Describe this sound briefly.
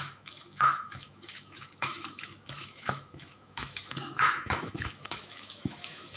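Plastic spatula stirring a wet minced pork and vegetable filling in a bowl.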